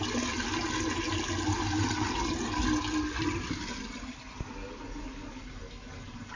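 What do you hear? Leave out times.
Water from a just-unblocked kitchen sink draining away fast, running down the waste pipe into a floor drain.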